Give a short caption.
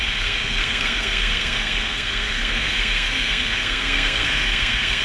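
Snowmobile engine running at speed, heard from the rider's seat.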